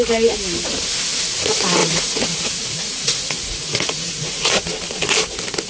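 Plastic bubble-mailer parcel rustling and crinkling as it is handled and cut open with scissors, with sharp crackles and snips in the second half over a steady hiss.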